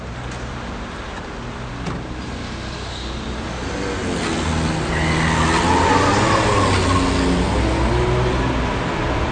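Car engine running, then revving up and growing louder from about three and a half seconds in, as a car pulls away.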